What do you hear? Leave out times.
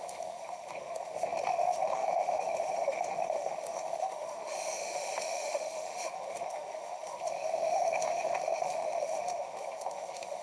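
Scuba regulator breathing underwater at a slow, even pace.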